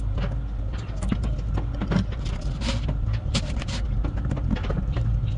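Nylon cable ties being pulled tight by hand around a glued stack of wooden segment rings: scattered ratcheting clicks and short zips, over a steady low hum.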